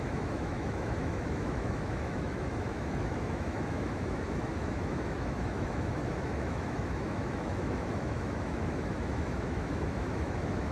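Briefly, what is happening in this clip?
Shallow river water rushing over the drops of a stepped riverbed, a steady, even rush of water.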